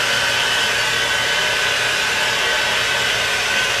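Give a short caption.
Handheld hair dryer switching on and blowing steadily.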